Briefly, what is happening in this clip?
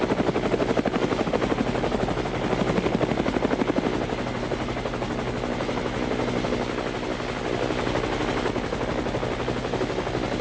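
Helicopter in flight: a steady, fast rotor chop over a constant engine drone.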